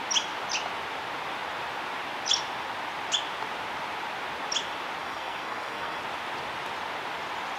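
A bird giving five short, high chip notes at irregular intervals over a steady faint background hiss.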